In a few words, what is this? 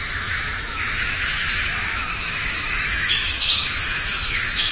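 birds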